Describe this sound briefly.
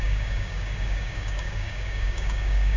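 Steady low electrical hum with hiss and a few faint steady higher tones, the noise floor of a home recording setup.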